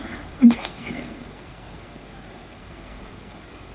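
A woman's brief breathy vocal sound a little over half a second in, then faint steady room hiss.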